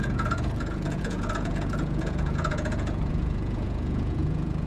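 Boat engine idling steadily, with a rapid clicking rattle over roughly the first three seconds.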